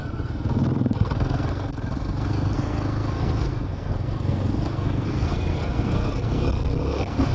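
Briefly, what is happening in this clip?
Royal Enfield Himalayan 450's single-cylinder engine running steadily as the bike rides over a sandy dirt track, with a broad rushing noise over it.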